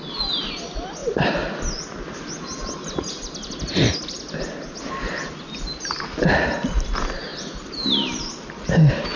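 Wet nylon gill net being pulled hand over hand out of a lake: water dripping and splashing off the mesh, with several louder splashes spread through. Birds call in the background with short falling whistles.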